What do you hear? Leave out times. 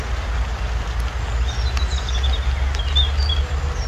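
Small birds chirping again and again over a steady low rumble. A few sharp clicks and knocks come as wooden hive boxes and frames are handled.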